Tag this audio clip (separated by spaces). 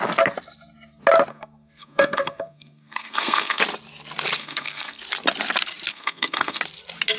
impact wood stone pile hit floor